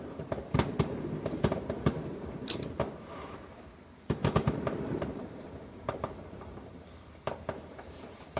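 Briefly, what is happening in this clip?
Distant aerial fireworks display: a rapid, uneven string of bangs and crackles over a low rolling rumble.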